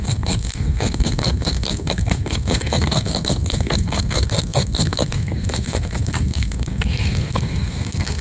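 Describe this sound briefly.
Wood campfire crackling, with frequent sharp pops and snaps over a low steady rumble.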